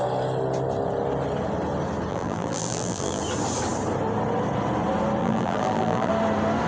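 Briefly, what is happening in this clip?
Cabin sound of a PAZ-32054 bus under way, its ZMZ-5234 V8 petrol engine and drivetrain running: a low rumble with a whine that rises slowly in pitch as the bus gathers speed.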